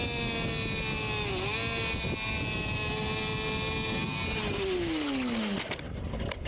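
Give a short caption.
Yamaha sportbike engine running at high revs at speed.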